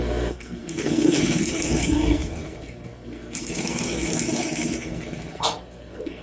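Sewing machine stitching patchwork fabric pieces together in two runs of about a second and a half each, with a short pause between. A single click follows near the end.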